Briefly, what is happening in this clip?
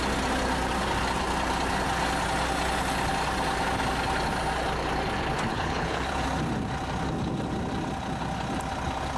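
Sisu slurry truck's Mack engine running steadily.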